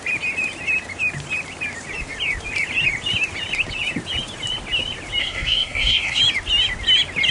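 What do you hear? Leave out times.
A flock of Rouen ducklings peeping continuously, many short high calls overlapping.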